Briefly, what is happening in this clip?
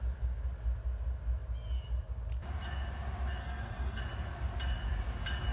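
Diesel locomotives rumbling steadily across a bridge.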